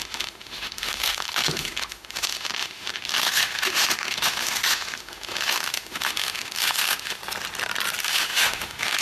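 Christmas wrapping paper crinkling and tearing as a small wrapped gift is opened by hand: a rapid, irregular run of rustles and rips, with one sharper crackle about halfway through.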